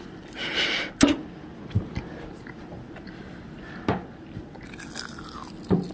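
Crisp fried string cheese crunching: a squelchy burst about half a second in as a lemon wedge is squeezed over it, then a few sharp crunches a second or two apart.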